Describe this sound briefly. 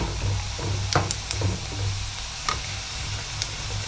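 Chopped onions and dried red chillies sizzling in a black kadai on a gas flame while a spoon stirs them, scraping and knocking against the pan.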